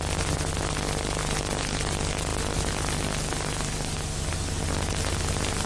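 Steady hiss and crackle of old-recording surface noise, dense with small clicks over a low steady hum.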